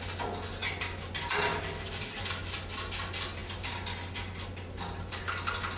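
Light hand percussion: a quick, irregular patter of soft taps and clicks, with one sharper strike about one and a half seconds in.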